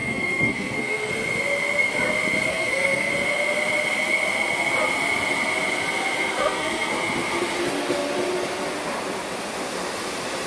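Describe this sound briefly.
MTR MLR (Metro-Cammell) electric multiple unit pulling out and gathering speed: its traction motors whine in rising pitch over the steady noise of wheels on the rails.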